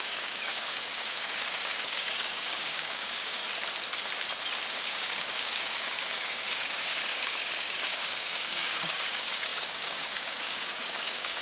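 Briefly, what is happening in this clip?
Tropical rainforest ambience.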